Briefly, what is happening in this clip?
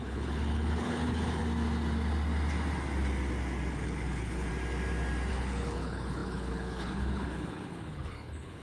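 Autocar ACX front-loader garbage truck's diesel engine revving as the truck pulls away, easing off.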